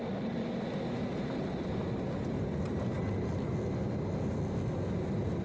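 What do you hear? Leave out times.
Inside the cabin, the Embraer 190's GE CF34-10E turbofan engines spool up to takeoff power as the airliner rolls down the runway.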